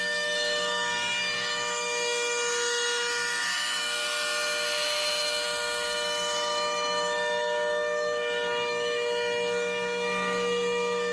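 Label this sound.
siren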